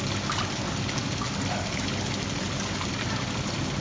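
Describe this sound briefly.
Koi pond water trickling and splashing steadily, with a low steady hum underneath.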